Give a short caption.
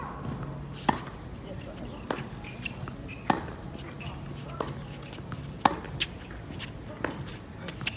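Tennis rally on a hard court.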